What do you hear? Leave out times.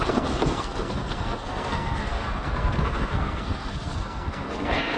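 Mountain bike descending a trail at speed: wind buffeting the microphone over the rumble of tyres on dirt.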